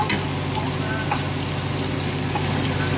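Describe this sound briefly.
Kitchen background.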